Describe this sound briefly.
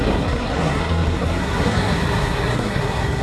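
Diesel railcar engine and running gear heard from inside the passenger cabin of a Kashima Rinkai Railway 6000-series car.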